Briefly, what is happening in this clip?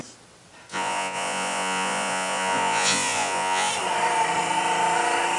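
Meyer E-47 snow plow's electric-hydraulic pump motor running with a steady whine to angle the blade.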